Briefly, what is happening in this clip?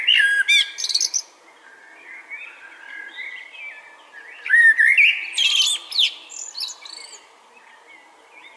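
Common blackbird singing.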